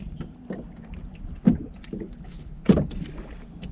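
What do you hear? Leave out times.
Water slapping irregularly against the hull of a small inflatable boat on choppy sea.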